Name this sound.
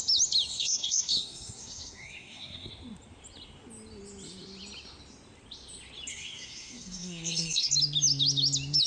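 bird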